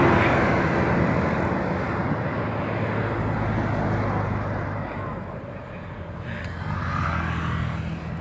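Motorcycle engine running under heavy wind rush on the microphone while riding. The sound eases off and gets quieter toward the middle, then picks up a little again.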